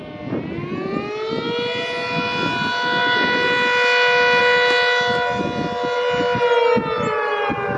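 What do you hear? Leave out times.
Refinery air raid siren sounding its test.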